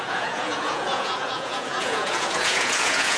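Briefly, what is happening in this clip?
A large theatre audience applauding.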